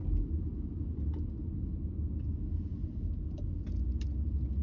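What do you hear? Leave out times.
Steady low road and engine rumble of a car driving slowly, heard from inside the cabin, with scattered light clicks.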